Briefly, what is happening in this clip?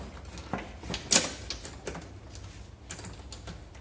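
Irregular metallic clicks and clinks of spanners, sockets and small metal parts being handled and set down.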